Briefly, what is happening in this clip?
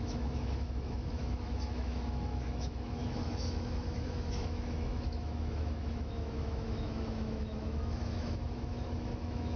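A Volvo B7TL double-decker bus under way, heard from the upper deck. Its diesel engine runs with a steady low drone, joined by the whine of the cooling fan (the 'hoover') and the ZF automatic gearbox.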